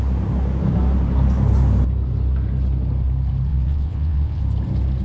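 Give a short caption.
Boat engine running with a low, steady rumble, under wind on the microphone and rushing water, in several clips joined by abrupt cuts.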